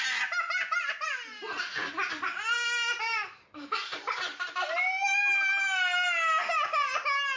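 A young girl laughing hard while a small boy cries, with quick bursts of laughter early on and long high-pitched wails in the second half.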